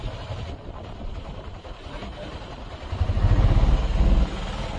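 An engine running with a low rumble, swelling louder for a little over a second about three seconds in.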